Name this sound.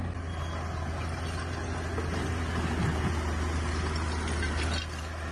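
diesel engine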